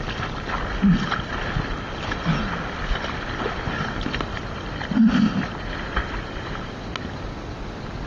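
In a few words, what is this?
water sloshing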